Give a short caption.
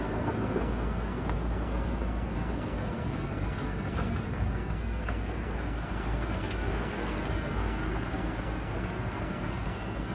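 Heavy earthmoving machinery at work, a bulldozer and dump trucks with their diesel engines running steadily, with a few short clanks.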